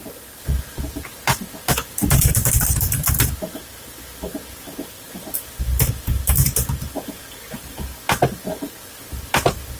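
Computer keyboard typing in a quick run about two seconds in and another flurry past the middle, with single mouse clicks scattered between.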